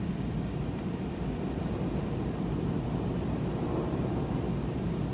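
Steady cabin noise of a McDonnell Douglas MD-83 climbing after takeoff, heard inside the passenger cabin. It is a low, even drone from the rear-mounted Pratt & Whitney JT8D turbofans mixed with rushing airflow over the fuselage.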